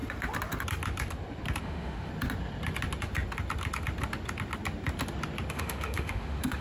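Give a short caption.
Typing on a 60% mechanical keyboard with brown switches (an Anne Pro 2).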